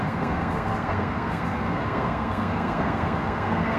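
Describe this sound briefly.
Running sound of a Keisei 3000 series electric train heard from inside the car: steady rolling noise of wheels on rail.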